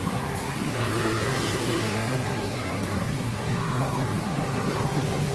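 Motorcycle and car engines running in slow, dense street traffic, a steady low rumble, with voices mixed in.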